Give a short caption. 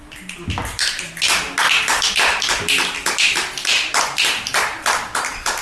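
A small audience applauding.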